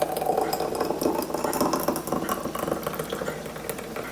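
Thick lemon curd pouring from a metal bowl into a ceramic jug: an irregular wet pouring sound that fades out about three and a half seconds in.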